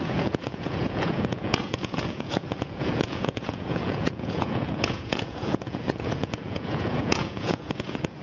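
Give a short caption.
Fireworks display: a continuous barrage of aerial shells bursting, dense sharp bangs and crackling over a low rumble, with no break.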